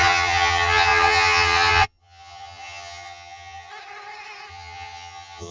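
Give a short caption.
Honey bees buzzing as a swarm.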